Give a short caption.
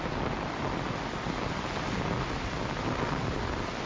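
Heavy rain falling with wind, an uneven low rumble of gusts under the hiss of the rain.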